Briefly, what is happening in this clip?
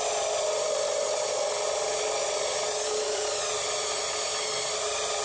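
Electric power saw cutting through the aluminium bellhousing of a Mazda Miata transmission.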